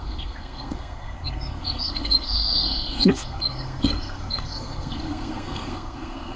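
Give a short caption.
Rural ambience.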